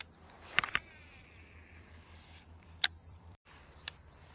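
Sharp clicks and knocks from a baitcasting rod and reel being worked while casting and retrieving a topwater frog, over a steady low rumble.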